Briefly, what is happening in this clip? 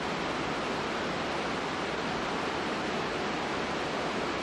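Fast mountain river rushing steadily over a rocky bed, a continuous even roar of water.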